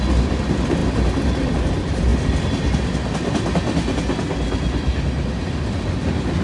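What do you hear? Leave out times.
Mixed freight train of boxcars and tank cars rolling past, a steady rumble with the wheels clacking over the rail joints.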